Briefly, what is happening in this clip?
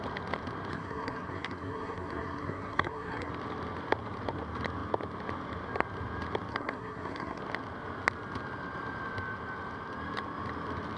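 ATV engine running under way, its pitch drifting up and down, with frequent sharp clicks and knocks scattered through.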